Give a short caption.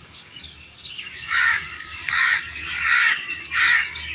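Crows cawing in short runs of two to four harsh calls, again and again.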